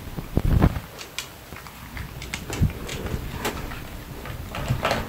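Poodle drinking from a nozzle water bottle clipped to its wire crate, its tongue knocking the metal spout in faint, irregular clicks that come faster near the end. A low thump about half a second in.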